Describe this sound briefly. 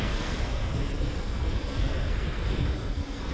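Wind buffeting a GoPro microphone during a fast run down a groomed ski slope, a steady low rumble, with the hiss and scrape of the rider's edges on packed snow swelling and fading through the turns.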